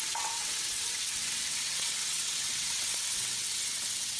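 Diced raw boneless chicken sizzling steadily in hot oil in an aluminium karahi, freshly added and being stirred with a wooden spatula. There is a brief metallic clink a moment in.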